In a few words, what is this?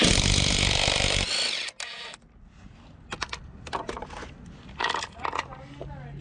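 impact wrench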